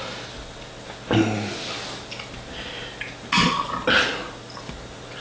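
A short, low throat sound from a man at the table about a second in, then two sharp sounds about half a second apart as he digs a metal fork into food on a china plate.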